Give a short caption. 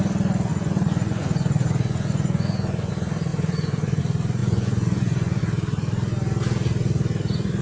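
A small engine running steadily with a low, even drone.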